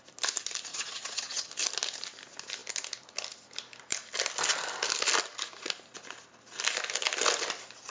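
Rustling and crinkling as a stack of Zenith hockey cards is handled and slid apart over foil pack wrappers, in three spells with short pauses between.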